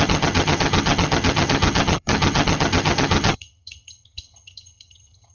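Rapid automatic gunfire in one long burst, broken once for an instant a little after halfway, that stops about two-thirds of the way in. A scatter of light metallic clinks and rings follows.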